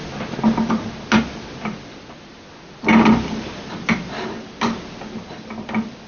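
Wooden spatula knocking and scraping against a non-stick frying pan and a glass dish as fried meat cutlets are lifted out of the pan: several irregular knocks, the loudest a little past two and a half seconds in.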